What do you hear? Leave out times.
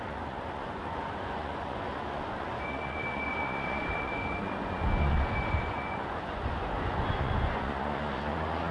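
Steady city road traffic noise, a continuous wash of passing vehicles with low rumbling swells now and then.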